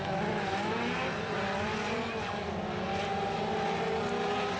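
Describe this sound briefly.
Several Legends race cars running at speed, their Yamaha four-cylinder motorcycle engines revving high, with several engine notes overlapping and rising and falling as the cars pass.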